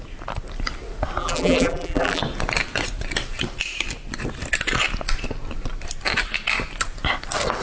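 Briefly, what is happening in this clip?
A woman chewing spicy beef bone marrow, close-miked, with a continuous run of wet mouth smacks and sharp clicks.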